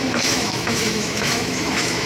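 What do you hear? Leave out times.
Chicken pieces bubbling and sizzling in teriyaki sauce in a pan: a steady hiss with a few sharp pops.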